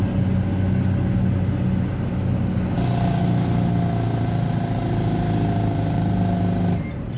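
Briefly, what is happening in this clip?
Engine of a 1975 Dodge Big Horn tandem tractor, heard from inside the cab, running steadily as the truck drives.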